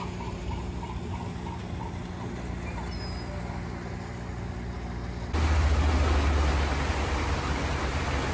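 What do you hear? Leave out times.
A water bus's motor hums steadily while under way.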